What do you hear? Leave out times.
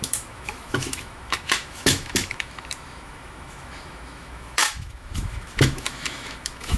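A WE MSK gas blowback airsoft rifle being reassembled by hand, its upper receiver fitted back onto the lower: a string of irregular sharp clicks and knocks of parts seating, with a few duller thuds.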